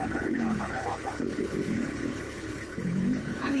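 A vehicle engine running steadily under irregular rough growling from lions fighting.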